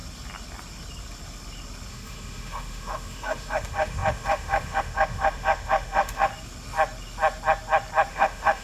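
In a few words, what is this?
frog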